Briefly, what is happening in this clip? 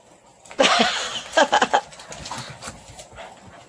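Pugs playing together.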